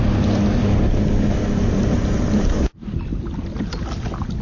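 Wind buffeting the microphone with a low rumble for about three seconds, then an abrupt cut to quieter water sounds: light splashes and drips of kayak paddling.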